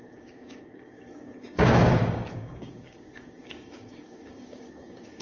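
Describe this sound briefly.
Soft eating sounds: chewing, and fingers mixing rice and curry on a plate, with scattered small clicks.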